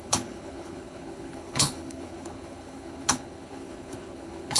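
A 12 V relay clicking shut and open in turn as a foot pedal switch is pressed and released: four sharp clicks about a second and a half apart. Every other click is fuller, when the relay pulls in and switches battery voltage through to the welding electrodes.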